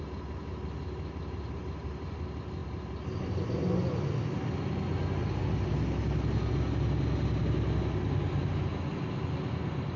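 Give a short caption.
Caterpillar C13 diesel engine of a NABI 40-foot transit bus, heard from the rear of the cabin, running steadily.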